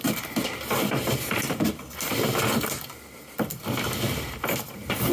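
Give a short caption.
Irregular rustling, scraping and light knocks of network cable being handled and pulled at a hole cut in a plasterboard wall.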